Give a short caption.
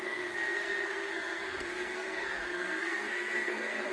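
Yonanas Classic frozen-treat maker's electric motor running with a steady whine while frozen fruit is pressed down the chute with the plunger onto the spinning blade.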